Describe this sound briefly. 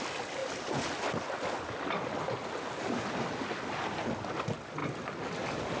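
Water rushing and splashing along the hull of a sailboat moving under sail, with wind buffeting the microphone and a few small knocks.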